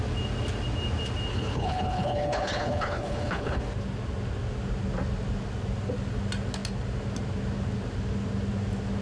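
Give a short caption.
Udon-kitchen work sounds.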